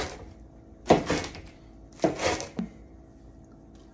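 A rocker pizza knife crunching down through a crisp, well-baked pizza crust onto a cutting board: three sharp crunching cuts about a second apart.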